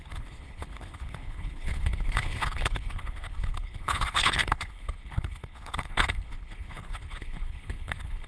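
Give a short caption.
Mountain bike ridden fast down a rough dirt forest trail: tyres rolling over dirt and roots.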